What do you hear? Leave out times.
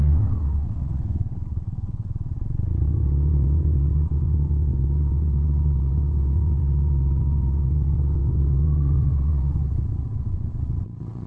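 BMW R nineT's 1170 cc boxer twin riding at low speed, its revs rising and falling several times as it pulls away and changes speed.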